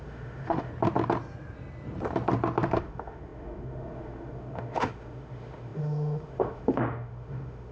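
Fingers handling and tapping the white cardboard box of an Apple Magic Mouse 2 as it is slid open, in several short clusters of light clicks and taps.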